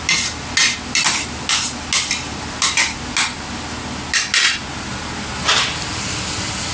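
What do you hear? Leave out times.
A metal ladle knocking and scraping against a pot while stirring chopped pig face meat frying in it, over a steady sizzle.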